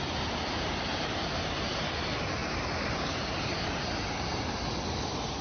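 Steady rushing of the Düden waterfall pouring into its pool, an even, unbroken wash of water noise.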